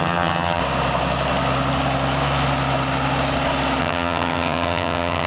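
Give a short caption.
Tractor engine running steadily under load while pulling a wide corn planter across the field at close range.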